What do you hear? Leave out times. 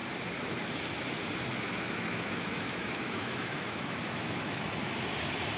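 Heavy rain falling steadily on flooded pavement, with water gushing and splashing close by.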